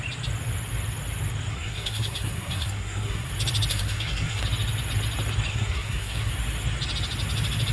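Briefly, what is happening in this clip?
Calling insects.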